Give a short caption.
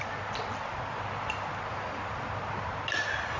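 Children's metal spoons clinking against plastic bowls and plates.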